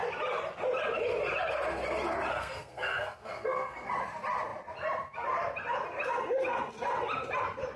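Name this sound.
dog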